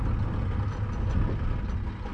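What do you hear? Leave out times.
Wind rumbling on the microphone of a camera fixed aboard a small open fishing boat at sea, a steady low buffeting that does not let up.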